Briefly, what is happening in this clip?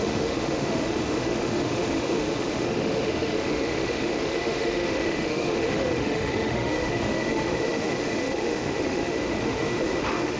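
Table-mounted belt sander with an upright abrasive belt running steadily, with a thin steady whine in its motor noise. The edge of a wooden joint piece is sanded straight against the belt, and the scratchy hiss swells and eases a few times as the piece is worked.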